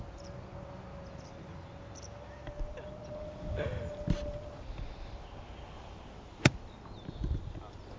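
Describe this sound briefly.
A golf wedge striking the ball in a short chip shot.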